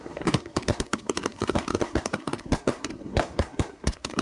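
A multi-shot firework cake, the 'Patriot', firing a rapid uneven volley of shots, several launches and bangs a second with crackle between them.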